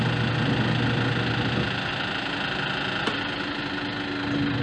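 Twin-tub washing machine with its spin-dryer motor and wash motor both running: a steady motor hum and whirr as the spin basket wrings out the load near the end of its timed spin. A short click sounds about three seconds in.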